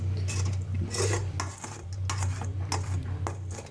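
Metal spoon scraping and clinking against a stainless steel colander in irregular strokes as cold, sticky cooked pasta twists are worked loose into a plastic bowl; the pasta has clumped after cooling in the colander. A steady low hum runs underneath.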